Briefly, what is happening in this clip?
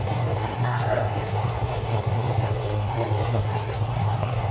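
Passenger train running, heard from inside the coach as a steady low rumble with hiss.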